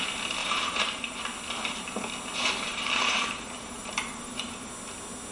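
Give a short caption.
Close rustling and scraping against the microphone, from the camera being handled against clothing, with a few light clicks.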